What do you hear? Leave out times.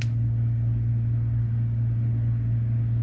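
A steady low mechanical hum, with a few light sharp clicks.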